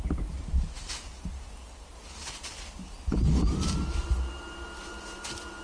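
Footsteps and rustling in dry leaves and brush outdoors, with scattered light crunches and a louder rustle about three seconds in. About four seconds in, a steady thin whistle-like tone sets in and holds.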